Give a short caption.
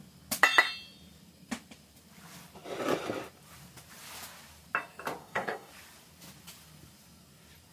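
Scattered clinks, knocks and scrapes of dishes and utensils being handled.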